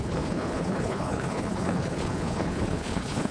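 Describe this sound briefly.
Drone motors and propellers whirring steadily in flight, heard from the drone's onboard camera.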